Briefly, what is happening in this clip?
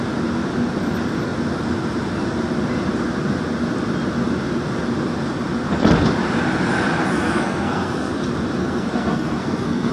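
Gwangju Metro Line 1 train running at speed, a steady rumble of wheels on rail heard from inside the car.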